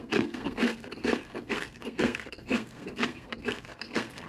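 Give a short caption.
Close-up crunching and chewing of crispy deep-fried food, one bite of crackling after another.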